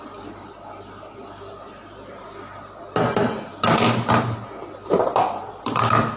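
Steel kitchen bowls and a knife knocking and clattering on the table as they are handled, a handful of loud knocks with a metallic ring starting about two and a half seconds in and stopping shortly before the end.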